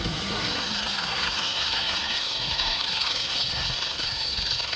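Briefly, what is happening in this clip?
Ryobi cordless drill/driver running in long continuous runs, driving bolts through the aluminum transom plates.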